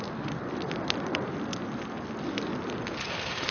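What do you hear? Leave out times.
Brush fire of dead branches and leaf litter crackling and popping.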